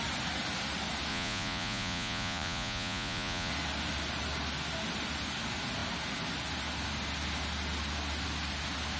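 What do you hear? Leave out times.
Automatic rollover car wash spraying water jets over an SUV, a loud, steady hiss of spray.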